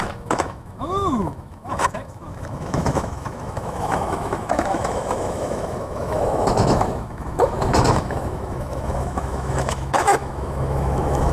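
Skateboards on flat concrete: wheels rolling, with a series of sharp pops and clacks as the tail snaps and the board lands during flatground 180 attempts. A steadier low wheel rumble builds over the last few seconds.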